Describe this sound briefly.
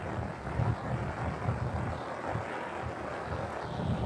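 Heavy rain pouring onto a paved road, a dense, steady hiss.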